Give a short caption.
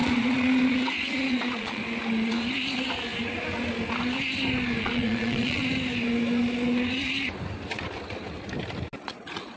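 Concrete mixer machine's engine running steadily and loudly.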